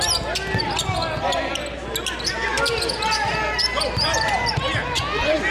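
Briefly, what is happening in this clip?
Basketball bouncing on a hardwood gym floor during a game, amid the voices of players and spectators in a large hall.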